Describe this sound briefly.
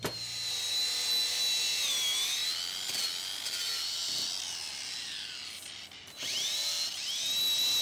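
Corded angle grinder with a wire wheel running on a rusty brake hub and rotor.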